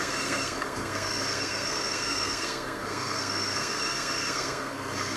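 A person breathing through the nose close to the microphone, each breath a hiss of about two seconds, with a thin high whistle in two of them. A low steady hum runs underneath.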